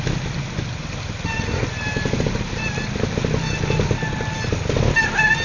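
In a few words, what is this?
motorcycle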